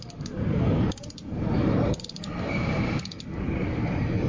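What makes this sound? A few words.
torque wrench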